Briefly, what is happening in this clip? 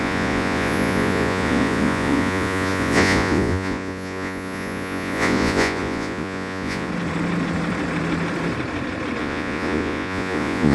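Autocar WX64 garbage truck running while its Amrep automated side-loader arm hydraulically lifts a green-waste cart, tips it into the hopper and lowers it back. Several sharp knocks of the cart and arm.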